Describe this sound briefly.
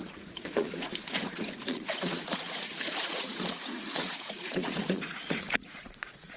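Water splashing and sloshing at the side of a drift boat while a landed steelhead is handled, with scattered knocks against the boat.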